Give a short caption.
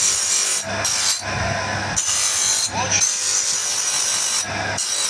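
Small brass casting pressed against a spinning grinding wheel on a motor spindle: a steady, high, hissing grind, broken by brief pauses about half a dozen times as the piece is lifted and turned.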